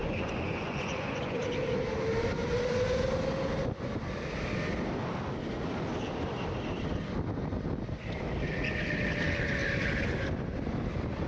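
Go-kart running at speed, heard from on board: a continuous low rumble with the motor's pitch gliding up and down as the kart goes through the corners.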